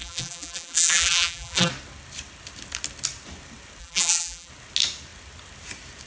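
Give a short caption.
Irregular plastic clicks, snaps and short scrapes of a 3x3 Rubik's-style cube being handled, a centre cap prised off and its layers turned.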